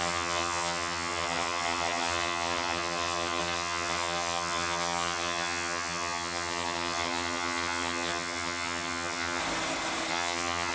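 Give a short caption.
Tub-type rotary stalk crusher running loud and steady, shredding a tub full of dry crop stalks: a dense, unbroken grinding rush over a low motor hum.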